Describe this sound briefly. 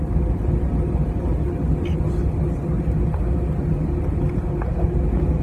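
Airbus A320 cabin noise while taxiing: the engines' steady low hum at taxi power, with a faint steady whine over it.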